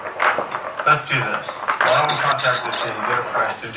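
Indistinct talk, with a single sharp knock about half a second in.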